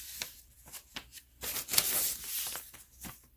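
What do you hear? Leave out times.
Sheets of paper rustling and crinkling as they are handled and folded, in two bouts.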